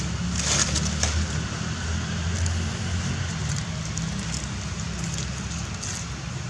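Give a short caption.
Dry leaves crackling as a macaque handles them.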